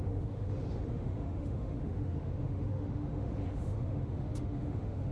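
Steady engine and road noise of a Toyota van cruising, heard inside the cabin as a constant low drone, with a single sharp click about four and a half seconds in.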